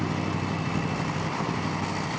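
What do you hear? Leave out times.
Loud, steady engine noise of a column of military vehicles driving past: wheeled armoured personnel carriers, army trucks and a tracked carrier.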